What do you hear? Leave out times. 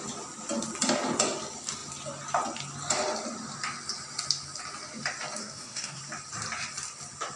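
Pea pakoras frying in hot oil: a steady sizzle with many sharp crackles and pops, alongside light metallic clinks as a wire mesh skimmer lifts them out of the pan.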